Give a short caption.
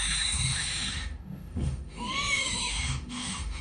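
A newborn baby crying: several loud wailing cries that rise and fall in pitch.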